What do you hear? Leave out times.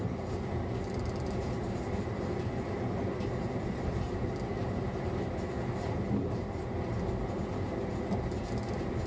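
ČD class 854 diesel-hydraulic railcar under way, heard from the driver's cab: a steady engine drone mixed with wheel and rail noise, with no marked change throughout.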